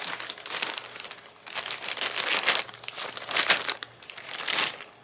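Plastic poly mailer bag crinkling as it is handled and held up, in a few crackly bouts that stop near the end.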